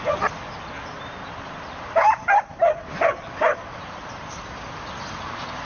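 Pembroke Welsh Corgi puppy yipping while herding sheep: short, high barks, two near the start, then five more in quick succession from about two to three and a half seconds in.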